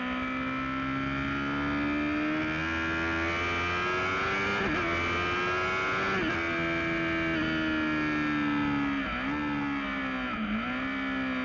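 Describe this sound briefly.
Sport motorcycle's engine heard close up from its own onboard camera, revs climbing and falling as it is ridden round a track.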